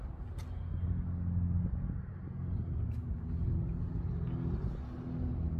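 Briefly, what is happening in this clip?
Motor vehicle engine running: a low, steady rumble with a hum that swells and eases a couple of times, with a few faint clicks.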